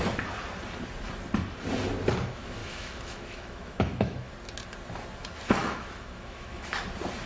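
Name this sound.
knocking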